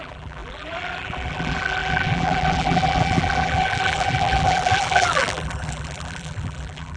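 Brushless electric motor of an RC offshore boat whining as it runs at speed on the water. The whine rises twice as the throttle comes up, holds steady for about four seconds, then falls away near the end as the throttle is let off.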